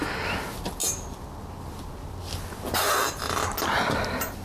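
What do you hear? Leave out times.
Metal electrical conduit scraping and rubbing as it is worked with a hand conduit bender. A few light clicks come first.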